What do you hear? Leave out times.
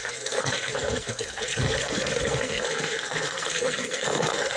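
Spring water running from the pipe spout of a stone mountain fountain and splashing into its stone trough as a steady rush.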